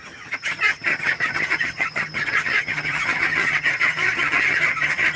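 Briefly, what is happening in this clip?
A flock of white domestic ducks quacking together in a continuous clamour.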